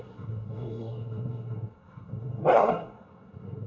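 A dog barking in sharp single barks: one as the sound opens, one nearly three seconds in, and one at the end. Between the barks it makes a low, steady growl.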